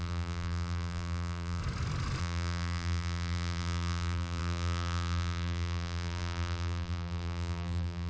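Busy market-street background noise: a steady low rumble of motorbike and vehicle engines running, with faint voices in the mix.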